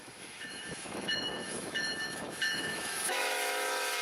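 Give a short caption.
Union Pacific diesel locomotive blowing its horn on the approach.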